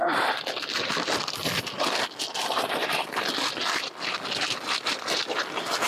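Plastic packaging crinkling and rustling as a new brake caliper is pulled out of its bag, starting about a third of half a second in.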